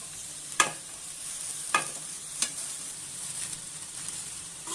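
Gobi (cauliflower) stir-fry sizzling in a metal kadai, with three sharp knocks of the stirring spoon against the pan in the first three seconds.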